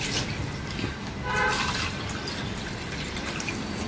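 Plastic spatula stirring soaked rice and chicken in water in a nonstick pan: faint wet sloshing and dripping, with small clicks. A short, faint pitched sound about a second in.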